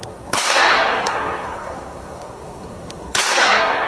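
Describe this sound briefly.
.22 LR rimfire pistol shots.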